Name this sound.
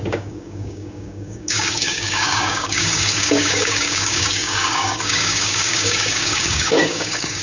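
tap water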